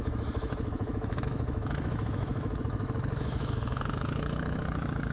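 Suzuki DR-Z400 dual-sport motorcycle's single-cylinder engine idling with a steady, pulsing beat, picking up a little in speed about halfway through.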